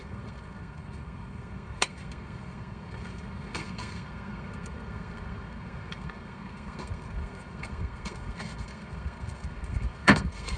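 A metal ladle clinking and knocking against a large metal cooking pot as soup is stirred and ladled out, a few scattered sharp clinks, with the loudest cluster near the end.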